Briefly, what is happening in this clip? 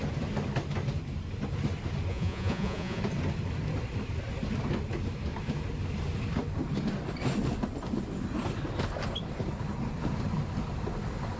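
Diesel passenger train running along the track, heard from the driver's cab: a steady low engine and wheel rumble with the clickety-clack of the rails.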